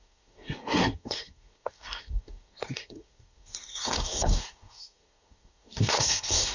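Rubber intake boot of a Stihl MS211 chainsaw being wiggled by hand during a crankcase pressure test for air leaks, with the saw not running. Scattered rubbing and creaking with small clicks, a sharp click about three seconds in, and two louder scrapes about four and six seconds in.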